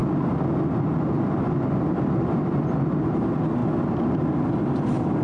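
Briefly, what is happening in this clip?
Steady cabin noise of a Boeing 767-300 airliner in cruise, heard inside the cabin at a window seat beside the engine: an even, unbroken rumble of jet engine and airflow.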